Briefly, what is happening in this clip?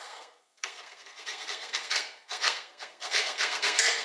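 Coping saw with a thin, fine blade cutting the cope along the profile of primed MDF base trim, in fast rasping strokes.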